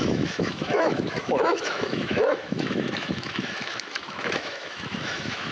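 Mountain bike tyres rumbling over a dirt track, with wind buffeting the microphone; about half a second in, a dog barks three times in quick succession.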